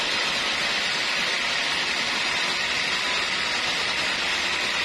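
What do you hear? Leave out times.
Band sawmill blade cutting lengthwise through a teak beam: a loud, steady, high-pitched sawing noise that holds unchanged throughout.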